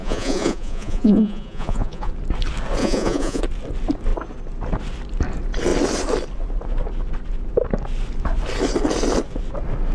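A person slurping thick, sauced fire-chicken instant noodles close to the microphone: a long slurp about every three seconds, with small wet clicks of chewing in between.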